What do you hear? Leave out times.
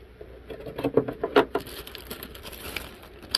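Scattered clicks, taps and rattles of hands handling a Radio Shack Model 4P computer's plastic case and a small cordless screwdriver.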